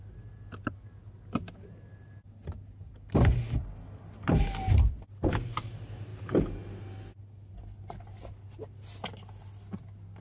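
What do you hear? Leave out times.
Car interior trim being handled: scattered clicks, taps and knocks from panels and fittings over a low steady hum.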